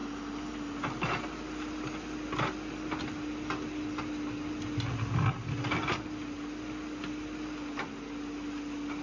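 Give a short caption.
Caterpillar backhoe loader's diesel engine running steadily with a constant hum while the backhoe digs a creek bed.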